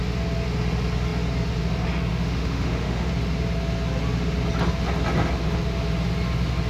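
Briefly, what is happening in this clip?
Kobelco SK140HD excavator's diesel engine running steadily as it works.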